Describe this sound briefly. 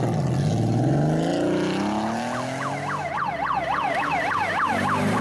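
Rally cars driven hard one after another through tight bends, among them air-cooled Porsche 911 flat-sixes and a Peugeot 206. Their engines rev up and fall away again and again through gear changes and lifts, with tyre squeal.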